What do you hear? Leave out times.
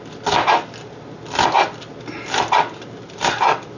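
Chef's knife chopping pak choi stalks on a plastic cutting board.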